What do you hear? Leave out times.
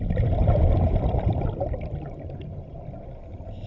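Scuba diver breathing through a regulator underwater.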